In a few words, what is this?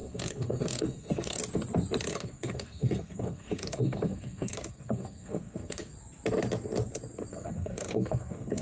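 ratchet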